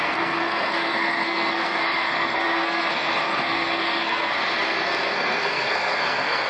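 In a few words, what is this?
jet engine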